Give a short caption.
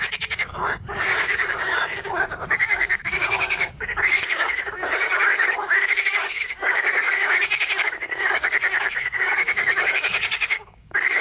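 A chorus of many frogs croaking continuously, calls overlapping.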